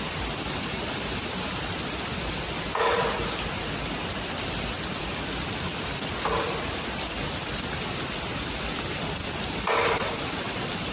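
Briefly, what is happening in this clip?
Steady rain falling on a pond and foliage.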